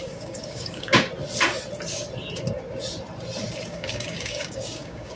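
Soapy sponges squeezed and sloshed by hand in a basin of sudsy water: irregular wet squelching and splashing, with two sharper splashes about a second in. A faint steady hum runs underneath.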